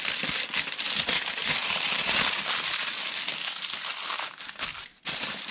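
Aluminium foil crinkling and crackling as it is folded and scrunched by hand into a parcel, with a brief break about four and a half seconds in.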